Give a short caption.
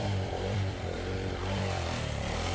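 Honda Future II motorbike's single-cylinder four-stroke engine being revved with the throttle.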